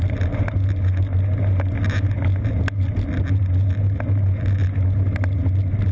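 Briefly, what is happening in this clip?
Deep, steady rumble of a bicycle riding over wet pavement, picked up by a seat-post-mounted GoPro Hero 2: road and tyre vibration carried up the frame, mixed with wind, with a few faint knocks from bumps.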